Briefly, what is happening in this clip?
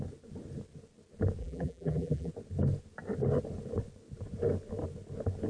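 Muffled underwater knocks and rubbing from a speargun and a speared fish being handled, picked up by the gun-mounted camera, over a faint steady hum.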